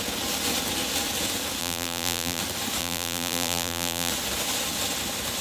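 KeyStone Fireworks Mega Monster Grand Finale fountain firework spraying sparks with a steady, loud hiss.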